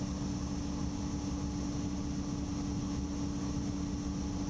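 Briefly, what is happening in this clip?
Interior ride sound of a 2009 Gillig Low Floor transit bus under way: steady diesel drivetrain and road noise with a constant hum.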